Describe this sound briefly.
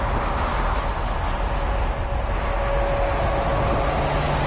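Heavy trucks running past on a road: a loud, steady low rumble of engines and tyres.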